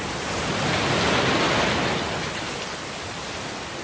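Soft rain sound, a steady hiss that swells a little and then fades out near the end.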